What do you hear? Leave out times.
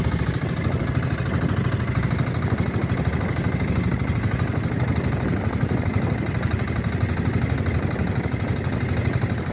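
Engine of a wooden outrigger fishing boat (bangka) running steadily under way, with the rush of water and wind along the hull.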